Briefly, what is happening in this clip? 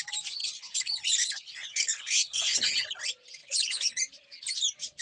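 Budgerigars chattering continuously in rapid, high-pitched calls.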